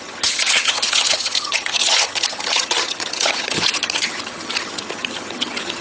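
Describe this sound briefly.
Foil wrapper of a Bowman jumbo baseball card pack crinkling and tearing as it is opened by hand.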